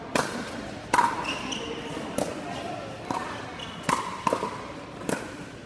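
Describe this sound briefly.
Pickleball paddles striking the hard plastic ball: an irregular string of sharp pops, each with a short ring and echo in the large indoor hall, going on throughout as rallies are played.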